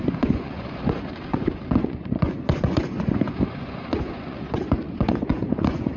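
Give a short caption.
Aerial fireworks display, shells bursting in rapid succession with many sharp bangs and crackles.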